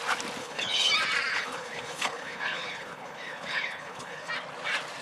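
A series of short, harsh, honking animal calls, one after another, over a steady watery hiss, with a couple of sharp knocks.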